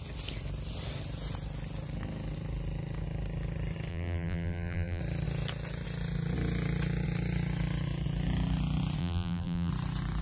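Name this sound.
engine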